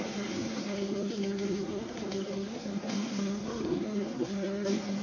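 Aquarium equipment running faintly: a steady hum from the pump with an even hiss of water running from the filter.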